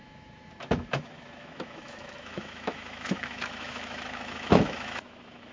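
A campervan's engine idling while someone steps out onto dry leaves, with a few short footstep knocks. A loud thud about five seconds in, the van door slamming, and the engine noise cuts off right after it.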